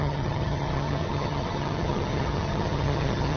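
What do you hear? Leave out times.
UAP hot air rework station blowing steadily onto a phone board to heat a large IC for lifting off: a steady rush of air with a low hum.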